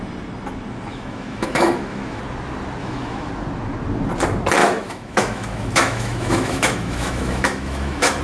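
Skateboard clacking on concrete during freestyle tricks: about seven sharp knocks of the deck and wheels landing, coming closer together in the second half, over the low rumble of the wheels rolling.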